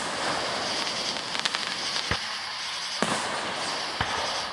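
Aerial fireworks shells bursting: about five sharp bangs, roughly a second apart, over continuous background noise.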